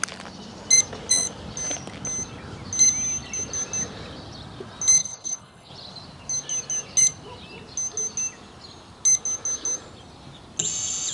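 Brushless drone motor and its ESC giving short, high-pitched beeps in quick groups, as an ESC signals through the motor windings when it is powered and armed. Near the end the motor starts to spin up with a rising whine.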